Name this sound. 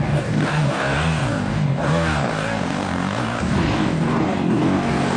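dirt bike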